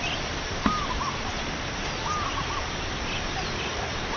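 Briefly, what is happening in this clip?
Birds calling in short chirps at irregular intervals over steady outdoor background noise, with a few faint knocks.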